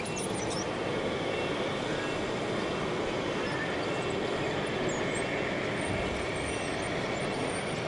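Radio-controlled Komatsu bulldozer model running on its metal tracks while pushing dirt: a steady mechanical clatter and rumble of tracks and drive, with a few short high squeaks.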